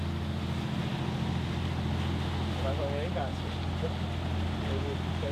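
Marine Trader trawler's diesel engine running steadily at cruising speed, a low even drone, with wind and water noise over it; faint voices briefly about halfway through and again near the end.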